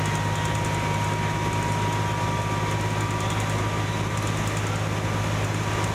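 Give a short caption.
1998 New Flyer D40LF transit bus's Cummins ISC six-cylinder diesel running at steady revs, heard aboard the bus: a deep, even drone with a faint steady whine above it.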